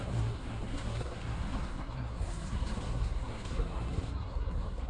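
Diesel engine of a BMMO D9 double-decker bus running steadily as the bus moves slowly, heard from the front of the bus.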